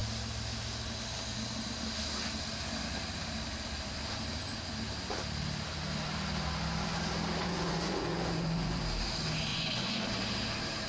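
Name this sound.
machine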